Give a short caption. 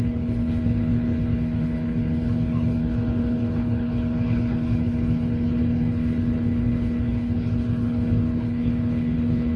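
Airliner cabin noise during the climb after takeoff: the engines' steady drone, a hum of several held tones over a low rumble of airflow.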